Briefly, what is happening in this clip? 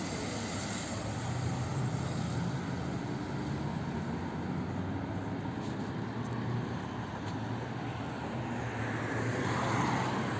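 City road traffic.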